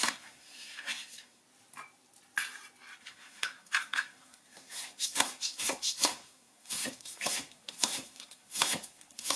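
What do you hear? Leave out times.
Kitchen knife dicing half an onion on a plastic cutting board.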